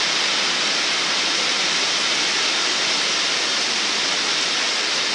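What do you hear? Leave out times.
Rain pouring down steadily onto shrub foliage, an even hiss with no breaks.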